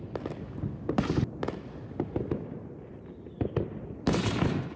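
Fireworks going off: a steady crackle with many sharp bangs scattered through it and a louder crackling burst near the end, then the sound cuts off abruptly.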